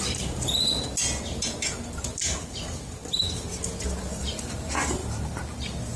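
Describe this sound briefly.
German shepherd growling and huffing in play while mouthing at a cat.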